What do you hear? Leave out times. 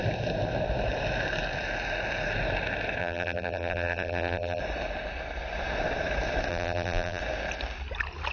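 Boat engine and propeller drone heard underwater, with water rushing past the camera housing.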